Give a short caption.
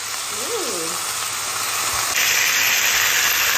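Frying pan sizzling as sardines go into hot oil with browned onions, ginger, garlic, curry leaves and chilies.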